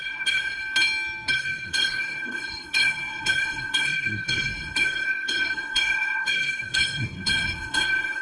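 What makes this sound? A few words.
crossing bell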